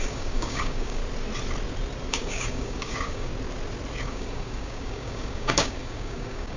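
A steel spoon clinking and scraping against a steel pan as fried rice is stirred and tossed, with irregular clicks, the loudest about five and a half seconds in.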